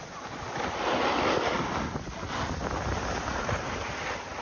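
Wind rushing over the microphone and skis hissing and scraping over packed snow, loudest between about one and three seconds in.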